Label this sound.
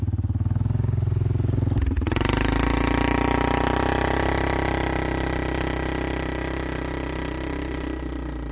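ATV engine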